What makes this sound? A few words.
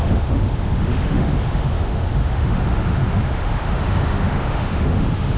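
wind noise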